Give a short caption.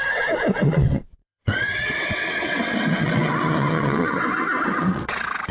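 Horse neighing.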